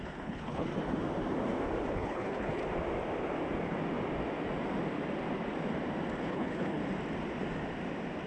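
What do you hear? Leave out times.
Ocean surf washing onto the beach, with wind buffeting the microphone.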